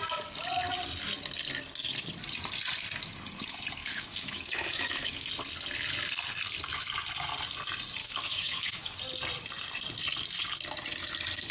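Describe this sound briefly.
Hot water poured from above into a metal pot over pieces of catfish: a faint, steady trickling and splashing.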